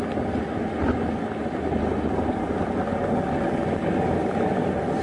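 Steady road and wind noise of a car driving at highway speed, heard from inside the cabin.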